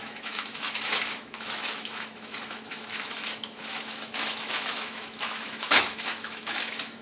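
A plastic food package crinkling and being crushed in the hands: a run of irregular rustles with one sharp crack about five and a half seconds in, over a steady low hum.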